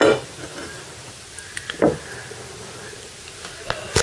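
A few short, sharp clicks or taps over quiet room tone: a loud one just after the start, a softer one about two seconds in, and two close together near the end.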